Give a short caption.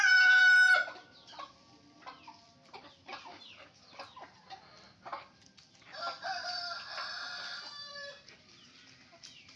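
Roosters crowing in turn, answering one another.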